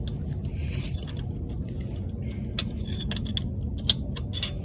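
Scattered light metallic clicks and ticks from a hand tool working a bolt on a cast-iron Wisconsin V4 engine block, mostly in the second half, over a steady low background rumble.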